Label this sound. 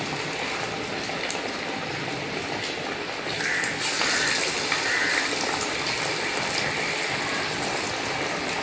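deep frying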